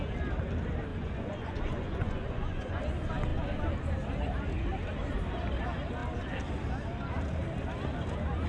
Infopoint, Tempelhofer Feld, Berlin - summer weekend ambience
summer weekend evening, loads of people gather at one of the barbeque areas on former Tempelhof airport.
(SD702, Audio Technica BP4025)